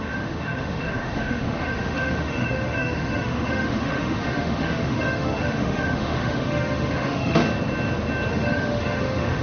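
CSX mixed freight train approaching, a steady low rumble with a faint held chord of high tones above it. A single sharp click comes about seven seconds in.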